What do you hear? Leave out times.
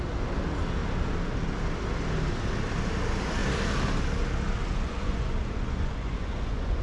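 Steady city street traffic noise.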